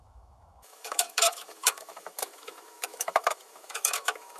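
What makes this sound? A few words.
wooden boards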